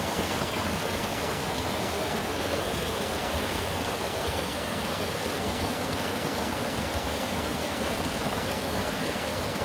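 Mountain valley stream flowing, a steady rush of water, with a soft low bump near the end.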